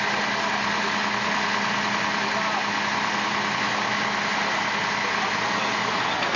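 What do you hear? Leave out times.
Diesel engine of a Mack grapple truck running steadily, powering its hydraulic grapple crane as the grapple is worked onto a fallen tree's root ball.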